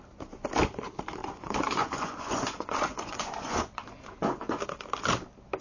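Cardboard toy box with a clear plastic window being opened by hand: an irregular run of crinkling plastic, tearing and rustling with many sharp clicks and cracks.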